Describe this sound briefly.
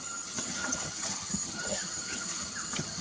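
Rainforest insect chorus.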